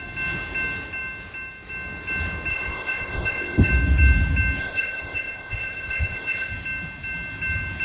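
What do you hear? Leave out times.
Freight train boxcars and autorack cars rolling past.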